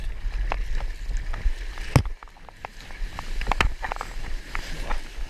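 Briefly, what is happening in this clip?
Surf whitewater rushing and sloshing right against a mouth-mounted action camera, with many sharp splashes and knocks over a steady low rumble of moving water.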